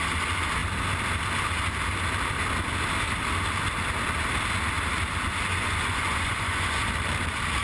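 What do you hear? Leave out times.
Freefall wind rushing over a helmet-mounted camera's microphone: a steady, loud low rumble of buffeting with a hiss over it.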